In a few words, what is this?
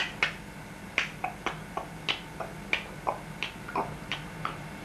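clicks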